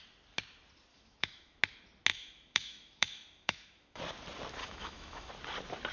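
A guy-line tent peg being hammered into the ground: about nine sharp strikes, roughly two a second, that stop about four seconds in. Then rustling and shuffling as the canvas tent is handled.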